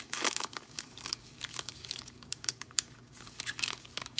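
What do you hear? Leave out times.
Foil-lined Topps baseball card pack wrapper being torn open and peeled back by gloved hands.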